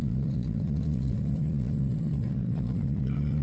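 Aircraft engines droning steadily in flight as heard inside the cabin: a constant low hum over a rumble.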